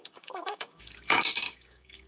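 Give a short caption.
Scattered light metallic clicks and taps of hand work on a motorcycle engine's oil filter cover and its bolts.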